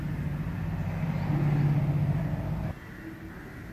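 A low, steady background hum that swells a little and then stops abruptly about three seconds in.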